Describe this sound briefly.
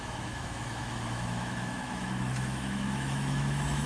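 CrossCountry Class 220 Voyager diesel multiple unit pulling away from the platform.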